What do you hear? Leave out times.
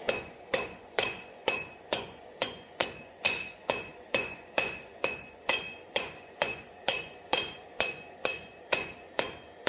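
Ball-peen hammer striking a hot square steel bar on an anvil, rounding off the corners of a taper.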